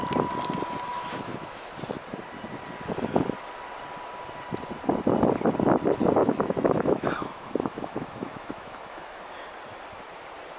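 Axial SCX10 Deadbolt RC crawler's tyres clawing up a bank of loose dirt and stones: a run of crackling and crunching, loudest between about four and a half and seven and a half seconds in, fading to quiet near the end.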